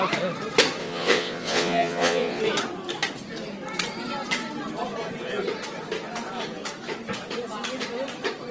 Children on Plaza Nafarroa, Deba, Espana, iPhone 5S